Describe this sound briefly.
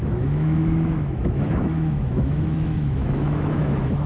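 20 hp Evinrude outboard running at speed on a small hydroplane.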